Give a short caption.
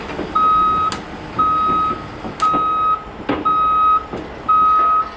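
Travel alarm beeping steadily on a Caterpillar 390F excavator as it tracks.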